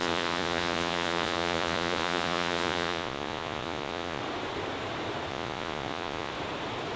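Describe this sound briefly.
Water rushing steadily down a watermill's concrete channel.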